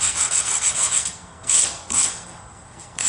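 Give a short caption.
Hand-sanding with 220-grit sandpaper on a foam sanding block, rubbed back and forth along the steel window frame of a Toyota Land Cruiser 80 Series tailgate to scuff it for primer.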